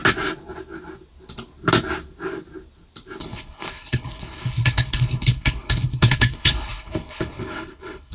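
Irregular typing and clicking on a computer keyboard: a few separate taps, then a busier run of keystrokes in the middle, then a few more taps.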